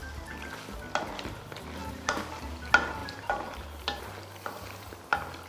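Wooden spoon stirring paccheri through hot tomato sauce in a frying pan, the sauce sizzling; the spoon knocks against the pan about twice a second from about a second in. The pasta is being finished in its sauce.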